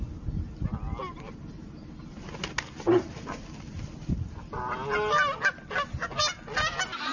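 Canada geese honking, with scattered calls at first and then a fast run of loud honks in the second half, as a goose squares up to and lunges at cattle.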